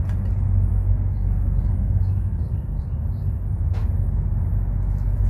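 Outdoor ambience: a steady low rumble, with faint repeated bird chirps and two light clicks, one near the start and one about three and a half seconds in.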